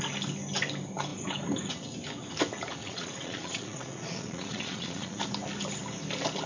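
Hands working in a basin of water: light trickling and dripping with small, irregular clicks and splashes.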